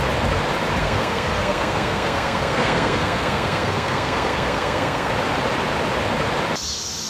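Shallow mountain stream rushing over rocks, a steady wash of water noise. About six and a half seconds in it cuts off abruptly to a thinner hiss.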